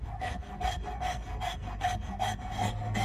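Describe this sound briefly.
A hand rasp scraping along a Siamese rosewood axe handle in quick, even, repeated strokes, shaping the wood.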